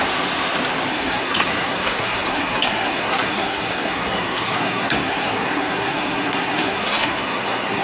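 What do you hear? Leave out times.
Scattered light clicks and taps as hands handle parts against the metal interior of a computer case during PC assembly, over a steady background hiss.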